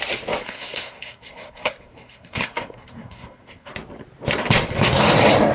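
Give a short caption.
A square of tissue-foil origami paper being folded and creased by hand.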